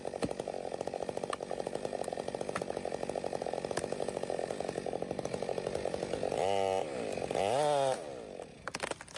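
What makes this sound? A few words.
chainsaw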